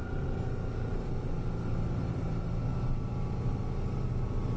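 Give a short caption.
Military heavy equipment transporter truck's diesel engine running steadily while driving on the road, its drone mixed with road and wind noise.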